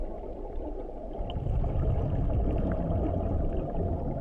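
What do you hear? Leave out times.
A scuba diver breathing through a regulator underwater.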